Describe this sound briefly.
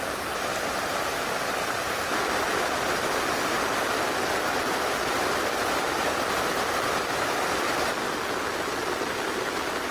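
Steady rain falling, a dense even hiss with no single drops or other events standing out.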